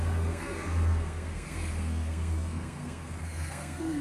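A low rumble that swells and fades, loudest about a second in.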